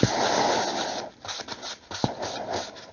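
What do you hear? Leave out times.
Rag wiping wood stain off a wooden board: dull cloth-on-wood rubbing in strokes.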